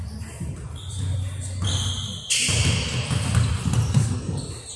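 Basketball bouncing on a hardwood gym floor amid shuffling footsteps, echoing in a large hall, with a steady low hum underneath and a louder burst of noise about halfway through.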